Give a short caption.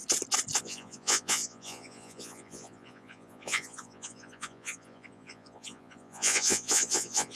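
A person slurping and chewing instant noodles up close.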